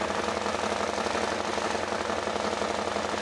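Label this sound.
motorcycle engine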